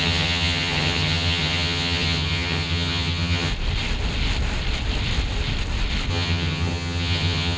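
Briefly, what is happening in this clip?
Steady, loud rush of wind buffeting the camera's microphone from a fast road-bike descent.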